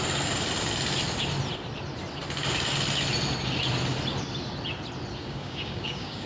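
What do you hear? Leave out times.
Construction noise.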